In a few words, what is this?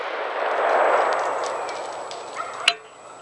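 gunshot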